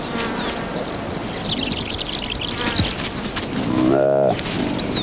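A saiga antelope bleats once, a short call about four seconds in, over the high twittering of small birds.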